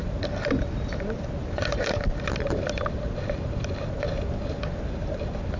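Muffled clicks and knocks from a homemade underwater camera rig hanging on fishing line, heard through the camera's housing: single clicks about half a second in and near the end, and a louder cluster of knocks about one and a half seconds in, over a faint steady hum.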